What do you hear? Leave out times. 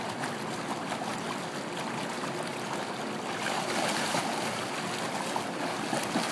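Swimming pool water lapping and sloshing as a swimmer moves through it with a child on his back.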